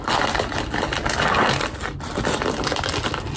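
Thin clear plastic food wrapper crinkling and rustling in the hands as it is picked and pulled at, in several irregular bursts, the loudest about a second in; the wrapper is hard to open.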